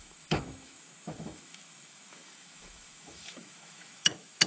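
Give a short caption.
Sharp metal knocks that ring briefly as a hydraulic cylinder is reassembled: a few single knocks.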